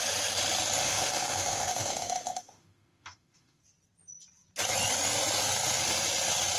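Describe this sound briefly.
Electric hand mixer beating vanaspati ghee and egg in a glass bowl.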